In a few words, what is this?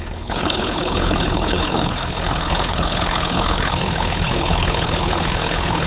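diesel engine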